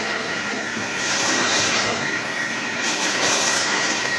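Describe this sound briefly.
Double-stack container train's well cars rolling past at close range: a steady loud rumble and rattle of steel wheels on rail.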